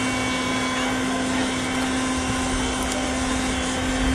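Steady mechanical hum with a constant low drone and fainter higher tones, unchanging throughout, like a motor or engine running at idle.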